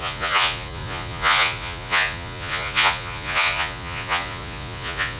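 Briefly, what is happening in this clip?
Small scissors cutting through cooked seafood shell.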